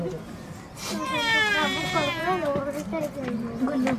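People's voices, unclear and wordless to the recogniser, including a high-pitched voice that rises and falls from about a second in.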